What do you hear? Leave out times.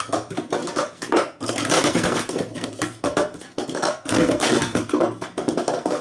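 Blue Pro Series 2 sport-stacking cups being stacked up and down at speed on a stacking mat: a fast, dense clatter of light plastic taps and clacks, with a few brief pauses.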